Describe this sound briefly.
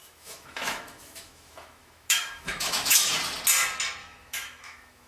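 Galvanised steel clanking and rattling as a spring-loaded gate latch on a livestock trailer's folding deck is worked by hand.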